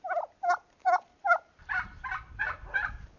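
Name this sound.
poultry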